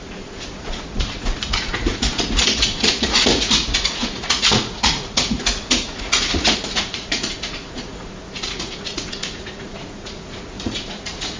Sound effects > Animals
Dog claws on vinyl flooring
Medium Cockapoo dog walking on vinyl flooring. Sound of claws hitting floor.